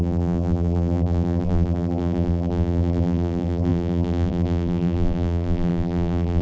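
Steady cabin noise inside a Boeing 737-300 on descent: a constant low rumble of its CFM56-3 turbofan engines and the airflow over the fuselage, with no change in pitch or level.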